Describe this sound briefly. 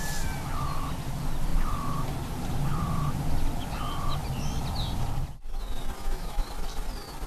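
Birds calling over a steady low rumble: one gliding call.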